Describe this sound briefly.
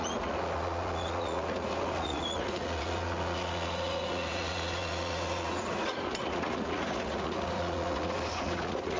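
John Deere 790D LC excavator's diesel engine and hydraulics running under load, heard from inside the cab.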